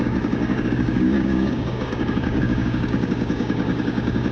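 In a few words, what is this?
dirt bike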